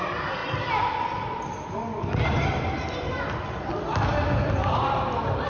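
Futsal ball struck hard on an indoor court, two sharp kicks ringing in the large hall's echo: the louder about two seconds in, another about three and a half seconds in.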